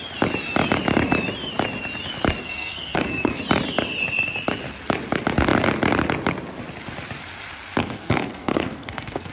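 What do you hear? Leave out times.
Fireworks display: rapid bangs and crackling of bursting shells.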